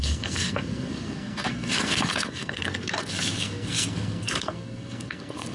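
Paper grocery bag crinkling and rustling in quick irregular bursts as a dog rummages head-first inside it for a treat.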